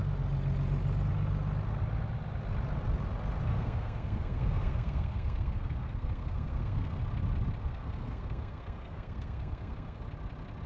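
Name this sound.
tractor engine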